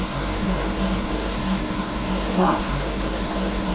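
Steady electrical hum, with several unchanging tones and a faint high whine held throughout.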